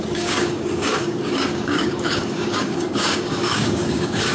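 A long-handled scraper knocking and scraping barnacles off a boat hull in quick repeated strokes, about two or three a second. A steady low hum runs underneath.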